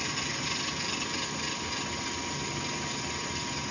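Hardinge DV-59 lathe running steadily, a low hum with a thin steady tone above it, while a cut-off tool parts off a grade 5 titanium part.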